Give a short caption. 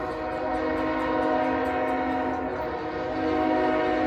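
Air horn of an approaching CSX GE ET44AH freight locomotive sounding for a grade crossing: a steady chord of several notes held in long blasts.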